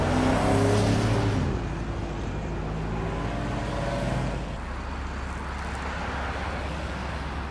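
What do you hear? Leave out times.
City street traffic: car and heavier vehicle engines running and idling in a steady low rumble.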